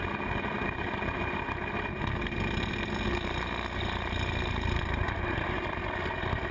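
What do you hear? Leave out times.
Kubota tractor's diesel engine running steadily under load, driving a rear-mounted bush hog rotary cutter as it mows pasture grass.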